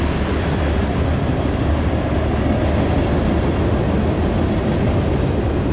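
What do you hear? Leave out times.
Freight train passing close by: hopper and tank cars rolling on steel wheels over the rails, a steady, continuous rumble and rattle.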